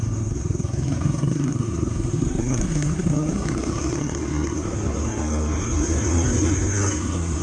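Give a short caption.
Yamaha TT-R125's single-cylinder four-stroke engine running under way, heard from the bike itself. Its pitch rises and falls with the throttle.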